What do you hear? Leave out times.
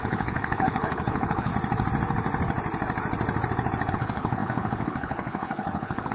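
Single-cylinder engine of a jugaad tempo chugging under load as its front drive wheel spins in loose sand, the vehicle stuck and straining to pull free while being pushed.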